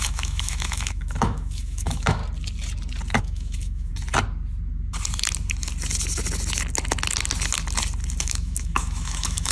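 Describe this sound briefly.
Sweets being packed into a plastic compartment lunchbox: stretches of crinkling from plastic and foil candy wrappers, broken by several sharp clacks as sweets are set down in the box.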